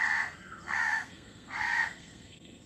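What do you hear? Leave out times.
A crow cawing.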